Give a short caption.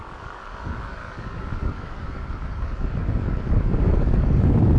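Yamaha Mio M3 scooter with an upgraded CVT accelerating hard from a standing start. Wind on the camera microphone grows steadily louder with speed and covers most of the engine, with a faint steady high tone underneath.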